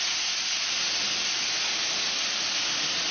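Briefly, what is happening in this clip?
Sandblasting nozzle spraying abrasive against concrete: a loud, steady hiss of compressed air and grit.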